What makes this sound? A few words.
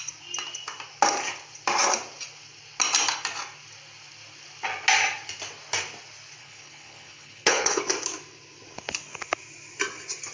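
spoon and pan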